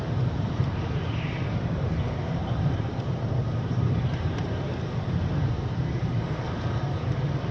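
A steady low rumble that holds an even level throughout, with faint voices in the background.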